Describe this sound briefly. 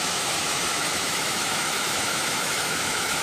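Waterfalls and a cascading mountain creek rushing steadily.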